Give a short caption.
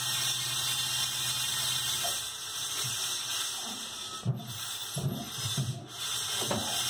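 Capstan lathe running and machining a brass part for a gas welding torch, with a steady hum and hiss from the spindle and cut.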